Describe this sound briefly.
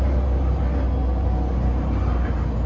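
Bombardier Innovia APM 256 automated people-mover train running along its guideway, heard from inside the car.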